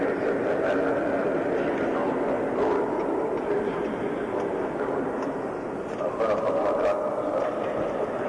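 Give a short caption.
Many voices of a large congregation sounding together in a steady, unbroken mass, with a man's voice carried over a microphone and hall amplification.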